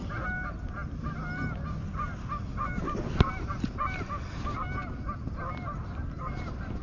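Geese honking over and over, short calls coming several a second, over a steady low rumble. A single sharp knock about three seconds in.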